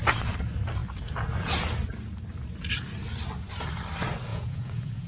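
Footsteps crunching irregularly on desert gravel, over a steady low rumble of wind on the microphone.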